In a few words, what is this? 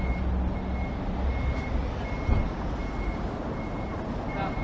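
reversing beeper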